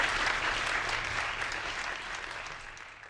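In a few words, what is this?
applause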